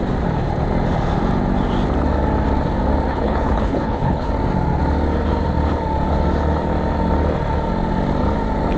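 A vehicle's engine running steadily while under way, with a faint steady whine above it.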